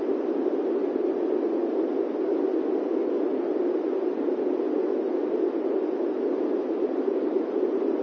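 Steady fan noise, a deep, even rushing sound that stays constant with no changes.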